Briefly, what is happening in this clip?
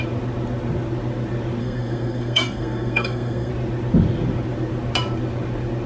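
Metal spatula and serving utensil clinking against a glass baking dish and a skillet while pieces of lamb are lifted over.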